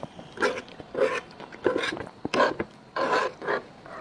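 Close-miked mouth sounds of eating: a run of wet chewing and sucking noises, about six in the space of four seconds.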